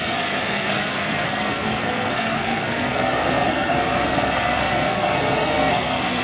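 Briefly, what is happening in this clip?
Motorboat engine running at speed, its note rising and falling a little, over the rush of wind and water from the wake.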